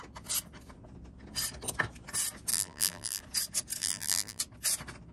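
Socket ratchet clicking in short strokes, about three a second, as it turns the centre screw of a gear puller that is drawing the clutch gear off its shaft.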